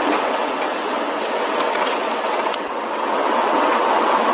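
Steady rushing road and engine noise inside the cabin of a moving camper van.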